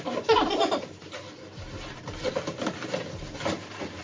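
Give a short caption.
Cardboard shipping box being opened and handled, with scraping of its flaps and rustling of paper, and brief low voices.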